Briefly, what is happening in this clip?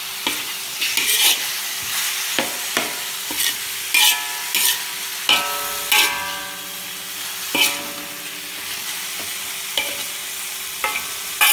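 A metal spoon scraping and knocking irregularly against a large metal wok while raw ground meat with onion and garlic is stirred. The harder knocks leave the wok ringing briefly, and a light frying sizzle sits underneath.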